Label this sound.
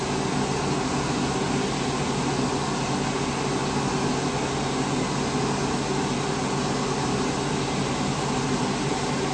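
hand dryer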